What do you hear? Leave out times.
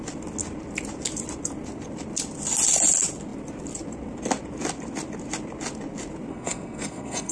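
Someone eating noodles: a metal fork and spoon clicking and scraping against a ceramic bowl in scattered sharp clicks.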